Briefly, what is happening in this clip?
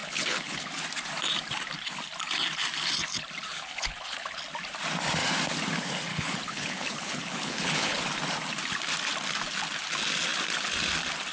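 Dry leaves and grass crackling and rustling as a gloved hand stuffs them into the gaps between stones, with many small irregular crackles and the odd scrape of leaf litter on rock.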